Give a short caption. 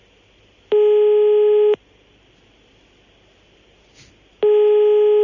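Telephone ringing tone heard down the calling line.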